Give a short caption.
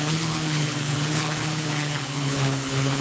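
Large multirotor drone's motors and propellers running in flight: a steady buzzing hum whose pitch shifts slightly now and then as the rotors change speed.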